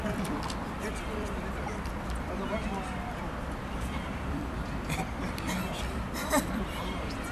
walther, park, vogel, weide, musik, gitarre, singende menschen, das leben ist eine autobahn, reden, gespräche, lachen, fußball, heimliche aufnahme, flugzeug, gitarrengeplänkel, kinder, geschrei, waltherpark, vogelweide, fm vogel, bird lab mapping waltherpark realities experiment III, soundscapes, wiese, parkfeelin, tyrol, austria, anpruggen, st.